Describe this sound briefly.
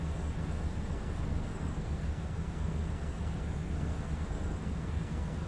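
Jet airliner cabin noise in cruising flight: a steady, unchanging low hum and rush of engine and airflow noise, heaviest in the bass, with a faint thin high whine on top.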